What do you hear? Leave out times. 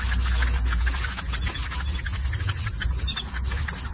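Steady, high-pitched summer insect chorus over a low, uneven rumble.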